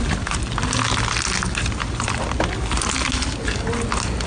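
Pink crunchy slime with foam beads being stretched and folded by hand, giving faint, irregular crackling crunches.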